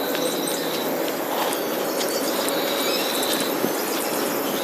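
Woodland ambience: insects trilling, a high even trill about a second long repeating every couple of seconds, with a few short high chirps over a steady rushing background.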